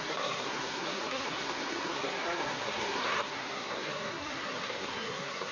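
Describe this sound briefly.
Waterfall: a steady, even rush of falling water that does not let up.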